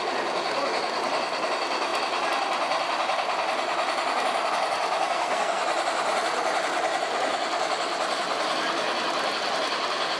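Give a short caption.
Model steam locomotive and freight cars running on a layout's metal track.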